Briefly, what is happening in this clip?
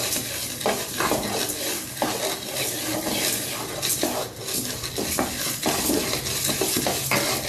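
Wooden spatula stirring dry toor, chana and urad dal around a dry kadai, the lentils rattling and scraping against the pan as they dry-roast.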